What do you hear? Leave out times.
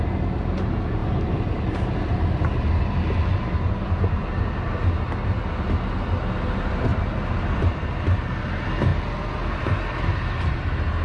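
Fishing boat's engine running steadily, a low continuous drone, with a few light clicks over it.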